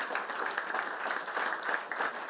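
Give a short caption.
Hushed crowd, a brief high whistle blast.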